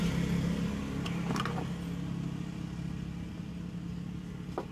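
Scooter engine idling steadily and slowly growing quieter, with a few light clicks from handling the throttle-position sensor and its parts at the throttle body.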